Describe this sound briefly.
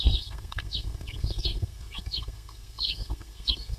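Barn owl chicks calling.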